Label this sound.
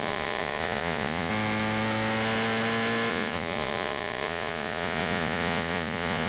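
race car engine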